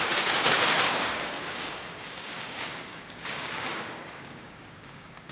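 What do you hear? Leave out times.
Graphite being rubbed and dabbed onto a paper-covered wall: rough rustling scrubs against the paper in irregular bursts.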